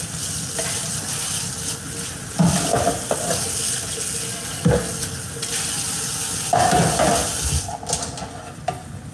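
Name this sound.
frying pan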